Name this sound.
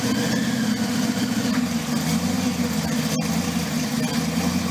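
car engine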